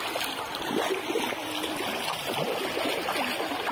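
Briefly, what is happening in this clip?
Shallow river water flowing steadily, with light splashing from feet wading through it.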